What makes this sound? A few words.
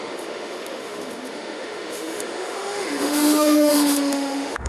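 drill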